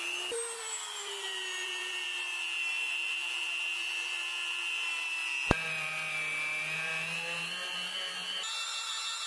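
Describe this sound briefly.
Dremel rotary tool spinning a felt polishing wheel against a steel hammer head.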